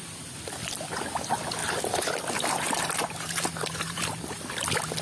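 Hands sloshing and scrubbing a plastic toy truck in a basin of muddy water, with irregular splashes and drips.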